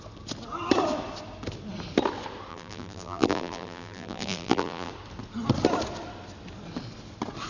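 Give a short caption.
Tennis rally on an indoor carpet court: rackets striking the ball and the ball bouncing, heard as a run of sharp separate hits.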